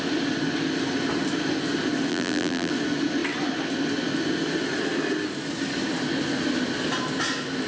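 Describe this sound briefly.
Steady rushing noise of a gas wok range and kitchen extraction, with a metal wok spatula scraping and clanking against a carbon-steel wok during stir-frying.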